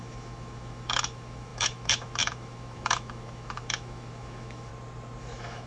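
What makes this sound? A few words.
computer mouse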